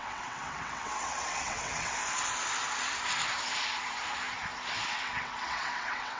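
Wind rushing over the microphone beside a road in a snowstorm, with the hiss of traffic on slushy pavement; a higher hiss swells and fades about one and a half to two and a half seconds in.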